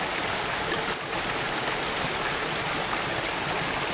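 Running stream water, a steady even rush.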